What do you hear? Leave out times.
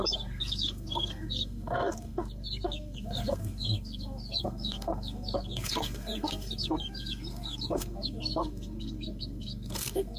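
Newly hatched chicks peeping over and over in quick, high, falling notes, with a domestic hen's low clucking between them and a few short sharp knocks.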